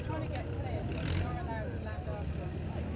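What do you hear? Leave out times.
Miles Magister's de Havilland Gipsy Major four-cylinder engine and propeller running.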